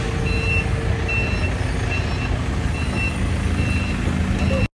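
Forklift engine running with its reverse alarm beeping, a short high beep repeating a little more often than once a second, while it carries a crated woodworking machine. The sound cuts off abruptly near the end.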